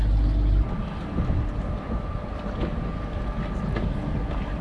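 Wind buffeting the microphone, heaviest in the first second, over a steady low hum of boat machinery with a few faint constant tones.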